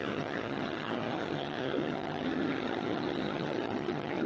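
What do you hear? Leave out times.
Small mountain stream rushing over rocks, a steady water noise throughout.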